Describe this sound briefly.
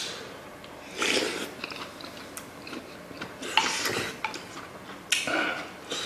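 Close-miked eating sounds of sundae gukbap: a wooden spoon scraping and clacking against the earthenware pot, with chewing and slurping of the hot soup. The clicks and knocks come often and unevenly throughout.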